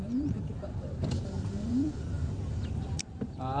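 Car engine and road rumble heard from inside a moving car, steady and low throughout, with short voice sounds over it and a voice with a wavering pitch near the end.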